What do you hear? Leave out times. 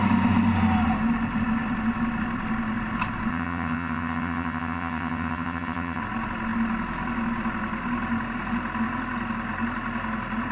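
Suzuki sportbike engine running hard at highway speed under steady wind noise.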